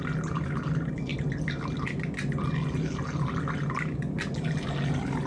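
A thin stream of milk from a pin-pricked creamer pot trickling and dripping into a mug of tea: faint small drips and ticks over a steady low hum.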